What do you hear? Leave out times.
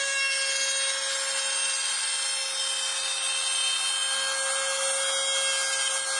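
Makita 3709 trim router running at full speed with a steady high whine, its bit cutting a rabbet of about 2 mm into the edge of a pine board.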